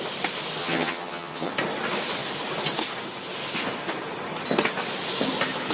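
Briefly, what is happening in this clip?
Pick-and-place tray loader for ricotta tubs running: its pneumatic gripper heads clack and release short bursts of air over a continuous hiss as the tubs are picked and set into trays.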